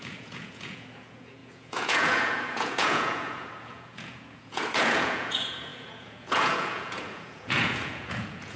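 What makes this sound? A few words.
squash ball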